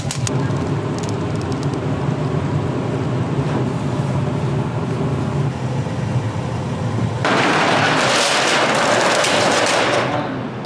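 Ramen kitchen sounds: a quick run of metal knocks as a noodle strainer is shaken dry over the boiler, then a steady low rumble. A loud rushing hiss cuts in about seven and a half seconds in and lasts some two seconds.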